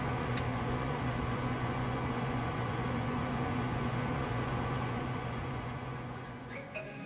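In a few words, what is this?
hum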